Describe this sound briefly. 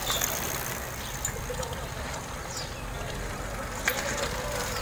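Mountain bikes rolling past on a dirt road: low tyre noise on the dirt with scattered small clicks from the bikes.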